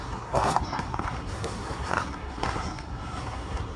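Footsteps on dirt ground, uneven steps about every half second.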